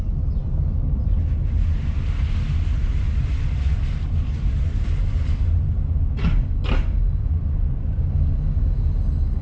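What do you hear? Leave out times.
Car driving slowly, heard from inside the cabin: a steady low rumble of engine and road.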